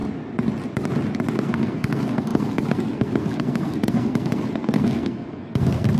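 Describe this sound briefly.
Aerial fireworks display.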